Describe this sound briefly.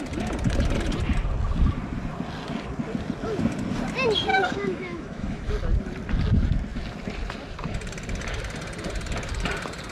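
Wind buffeting the microphone and tyre rumble from a bicycle riding along a paved path, an uneven low rumble that swells and fades.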